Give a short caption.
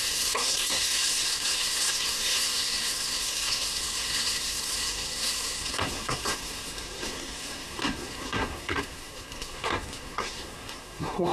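Browned chicken pieces sizzling in a hot frying pan as they are scraped out into a salad bowl with a wooden spatula. A steady sizzle that slowly fades.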